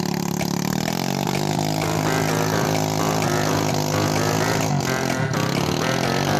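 Dirt bike engine running steadily at low revs; it cuts off abruptly near the end.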